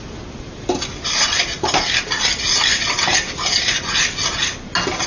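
Metal spoon stirring and scraping powdered baking soda in a stainless steel saucepan, a dense gritty scraping with a few sharp clinks, the last near the end.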